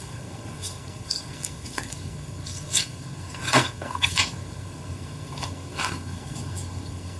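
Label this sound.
ribbon handling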